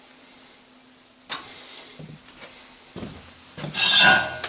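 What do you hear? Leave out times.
Metal parts and hand tools being worked on a drill press: a wrench tightening the clamp around the quill and a mortising chisel and bit being fitted up to the chuck, heard as scattered clicks, clinks and scrapes.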